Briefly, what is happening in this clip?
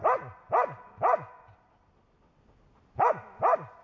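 Raccoon dog pup giving sharp, yapping barks in quick bursts of two to four, six bursts in all.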